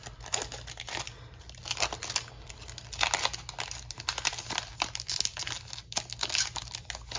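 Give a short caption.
Foil wrapper of a trading card pack crinkling and tearing as it is ripped open by hand, with irregular crackles throughout.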